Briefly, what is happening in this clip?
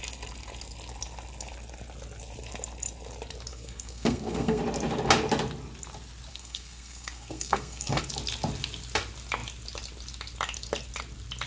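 Beaten eggs frying in hot oil in a pan.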